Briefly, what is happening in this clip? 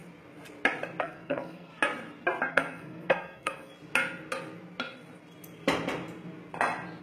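Kitchen utensils knocking against a pan and a steel bowl while cooked rice is spooned over a filling.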